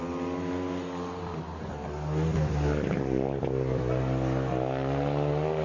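A motor engine running steadily with a pitched hum, its note shifting and growing louder about two seconds in.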